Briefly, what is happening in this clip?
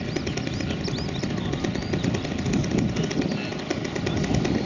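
Outdoor ambience.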